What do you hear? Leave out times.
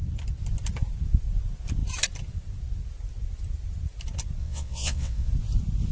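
Scattered sharp clicks and knocks of a shotgun and gear being handled, over a low steady rumble.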